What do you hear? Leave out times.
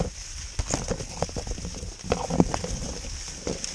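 Maize stalks and leaves rustling, crackling and snapping as someone forces a way through a tall corn field, with sharp knocks where leaves brush the camera.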